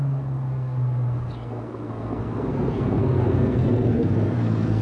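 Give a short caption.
Car engine running and being revved: its pitch rises and falls slowly several times.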